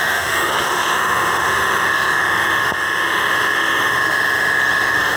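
Andis electric dog clippers with a number 10 blade running at a steady buzz while clipping a dog's fur short.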